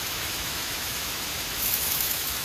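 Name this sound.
wind in leaves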